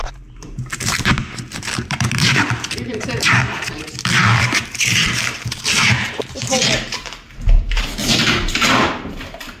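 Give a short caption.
Protective plastic wrap being peeled and crinkled off a new refrigerator, in short irregular rips and rustles.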